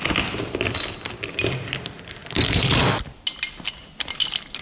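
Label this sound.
chain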